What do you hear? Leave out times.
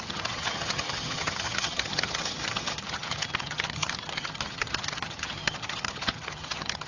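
Light rain falling on wet ground: a steady hiss dotted with many small drop ticks.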